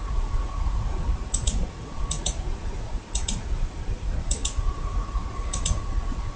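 Computer mouse clicked six times, each click a quick press-and-release pair, spaced roughly a second apart.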